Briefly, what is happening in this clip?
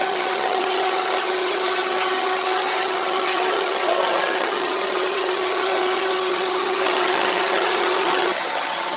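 Steady whirring hum of workshop machinery, with a few faint clicks.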